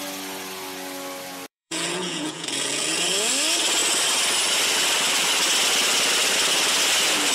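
Turbocharged Toyota 2JZ inline-six engines being revved. First a steady, high-revving engine note that cuts off abruptly. Then a 2JZ-swapped Subaru Impreza's engine climbs steeply in pitch in a couple of quick rises and is held at high revs, very loud and rough.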